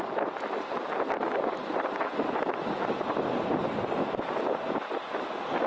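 Boeing 777 twin-engine jet airliner passing low, its jet engines making a loud, steady rushing roar that flickers without any clear tone.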